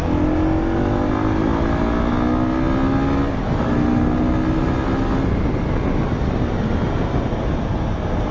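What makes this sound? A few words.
motorcycle engine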